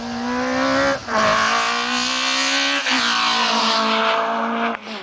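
Renault Clio rally car's engine at full throttle as it passes close by, its pitch climbing through the gears. It shifts up about a second in, again at about three seconds, and near the end, after which it goes quieter as the car moves away.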